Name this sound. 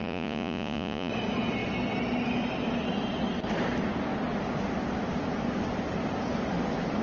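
subway train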